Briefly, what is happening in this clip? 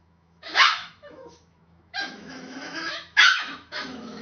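Shih Tzu puppy growling and whining.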